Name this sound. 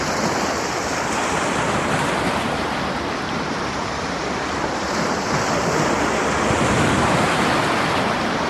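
sea waves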